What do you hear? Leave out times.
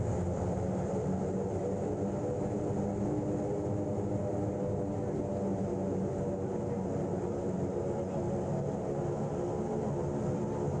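Cabin noise of a de Havilland Canada DHC-6 Twin Otter's two Pratt & Whitney Canada PT6A turboprops and propellers, a loud steady drone with several humming tones, heard from inside the cabin while the aircraft is on the ground after landing.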